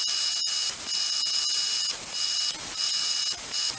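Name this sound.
miter saw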